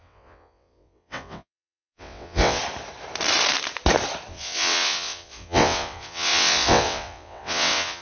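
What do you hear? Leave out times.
Consumer fireworks going off.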